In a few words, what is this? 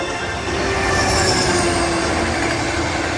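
train horn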